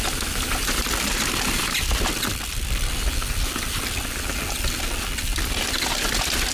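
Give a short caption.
Mountain bike descending a dirt trail: tyres crunching over dirt and stones, with many sharp clicks and rattles from the bike over bumps. A steady low rumble of wind on the microphone runs under it all.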